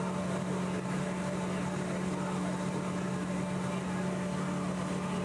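Tow boat's engine running steadily at towing speed, a constant hum over the rush of the boat's wake.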